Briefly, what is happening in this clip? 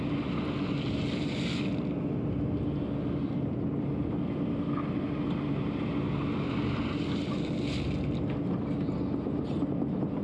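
Takeuchi TB2150 excavator's diesel engine running steadily under work.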